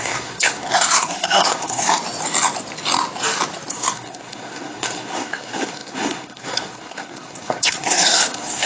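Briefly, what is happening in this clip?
A person chewing Igloo ice with soft crunches, an uneven run of crisp crunches and bites with a few sharper cracks.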